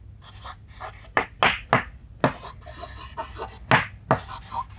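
Chalk writing on a chalkboard: a string of short, sharp taps and scratches as letters are stroked out, the strongest about one and a half seconds in and just before four seconds in.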